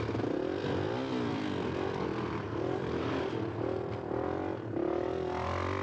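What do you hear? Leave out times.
Engines of small off-road trail motorcycles revving as they are ridden over rough ground, the pitch rising and falling with the throttle.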